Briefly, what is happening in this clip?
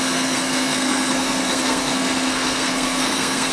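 Sinotruk Howo Max tractor head's diesel engine idling steadily, heard from inside the cab.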